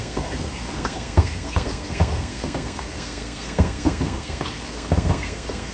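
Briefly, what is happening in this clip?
Chicken curry simmering in a large aluminium pot, with a soft bubbling.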